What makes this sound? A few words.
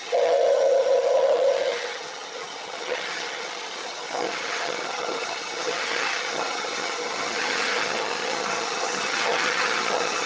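steam locomotive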